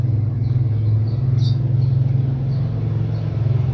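A steady low mechanical hum, with a few faint short high chirps over it.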